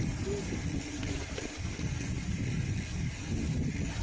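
Wind buffeting the microphone of a moving rider: an uneven low rumble under a steady hiss.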